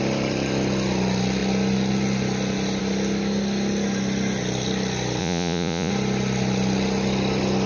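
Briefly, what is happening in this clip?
Skid steer engine running steadily at an even pitch.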